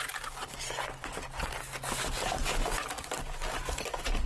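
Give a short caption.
Cardboard box and packaging being handled: a dense run of rustles, scrapes and small knocks as the flaps are folded back and a hard plastic carrying case is slid out and lifted.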